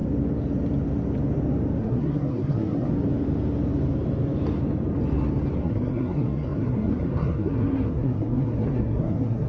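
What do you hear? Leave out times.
Takeuchi TB2150 excavator running steadily under work.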